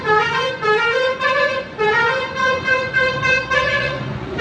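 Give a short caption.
Basuri 'telolet' bus horns playing tunes in quick stepping notes, several tones at once, over passing traffic.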